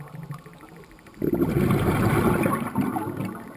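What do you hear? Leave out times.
Scuba diver breathing through a regulator.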